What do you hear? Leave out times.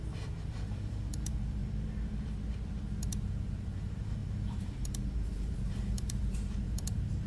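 Scattered light clicks and taps, like a computer mouse and keyboard in use, over a steady low hum.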